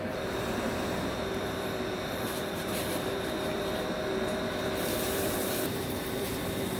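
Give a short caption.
Vertical CNC lathe running with a cast iron turbo compressor housing spinning on its chuck, and the boring tool cutting in the bore under a coolant flood.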